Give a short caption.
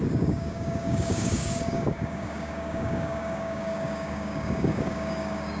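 MAN diesel railcar rolling slowly into the station.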